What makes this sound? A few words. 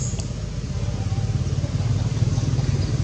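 vehicle engine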